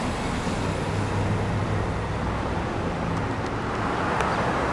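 Road traffic noise with a steady low hum from cars idling at the crossing.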